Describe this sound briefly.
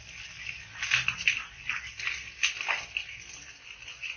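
Metal spatula scraping and tapping against a steel wok as egg is stir-fried, in scattered irregular scrapes, over a steady frying sizzle.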